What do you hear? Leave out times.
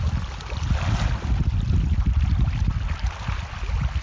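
Pangasius catfish splashing and churning the pond surface as they feed.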